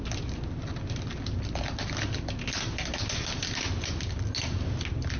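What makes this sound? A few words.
plastic wrapper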